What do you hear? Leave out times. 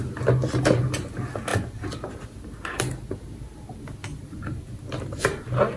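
Clear plastic binder sleeves rustling and clicking softly as the pages of a ring binder are handled and turned, in a string of small irregular ticks and crinkles.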